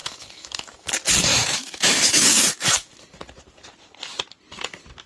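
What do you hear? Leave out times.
Brown paper and cardboard parcel packaging being torn open by hand.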